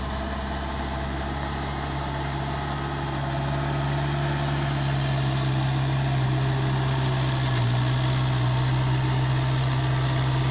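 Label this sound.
backhoe loader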